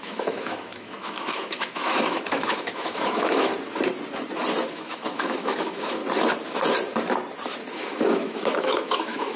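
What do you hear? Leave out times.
Small cardboard box being handled and opened by hand: irregular scraping and rubbing of the cardboard flaps, with a few sharp knocks and clicks.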